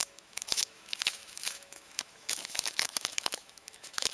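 The plastic wrapper of an Alfort chocolate biscuit crinkling and tearing open by hand, with irregular sharp crackles.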